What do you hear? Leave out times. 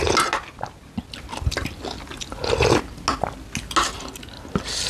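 People chewing food, with spoons and forks clicking and scraping against plates in short irregular taps.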